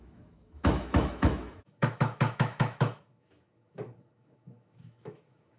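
A series of loud knocks on a hard surface. Four heavy hits come about a second in, then a fast run of about seven knocks, then a few scattered softer knocks.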